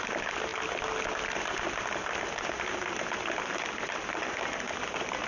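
A small crowd applauding, with dense steady clapping throughout as people welcome arriving cyclists.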